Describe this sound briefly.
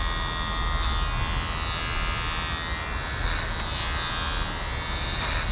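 Electric hair clippers buzzing steadily as they cut a man's hair.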